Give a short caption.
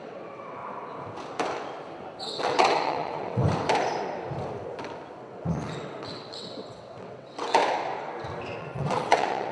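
A squash rally.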